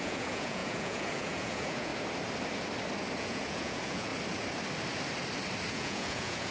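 Waterfall cascading down a sloping rock slab: a steady rush of water.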